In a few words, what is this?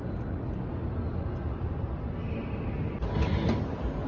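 amusement ride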